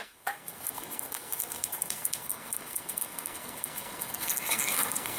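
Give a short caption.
Light clicks and ticks of fly-tying handwork at close range: a metal bobbin holder and tying thread being handled and wrapped around the hook shank.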